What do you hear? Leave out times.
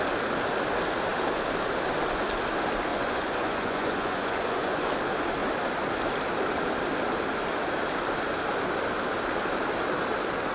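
Shallow stream running over a stony bed, with a small cascade spilling in from the bank: a steady, even rush of water.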